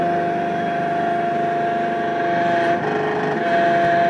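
Palfinger loader crane's engine-driven hydraulics running steadily under load, a machine drone with a steady whine, as the grab lifts a load of manure. The sound shifts briefly about three seconds in and then runs a little louder.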